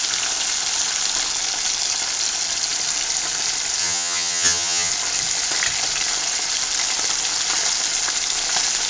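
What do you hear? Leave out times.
Small fish sizzling as they shallow-fry in hot oil in a metal kadai.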